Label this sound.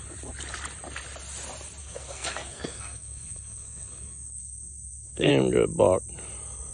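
footsteps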